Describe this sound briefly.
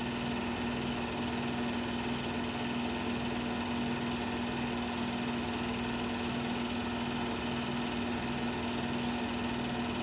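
16mm film projector running: a steady motor hum and mechanical whir that does not change.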